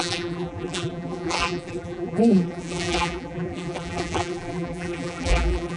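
Disposable gloves being peeled off the hands: a few sharp snaps of the glove material, the loudest about one and a half seconds in, with soft rubbing and rustling between them. A brief pitched sound comes about two and a half seconds in.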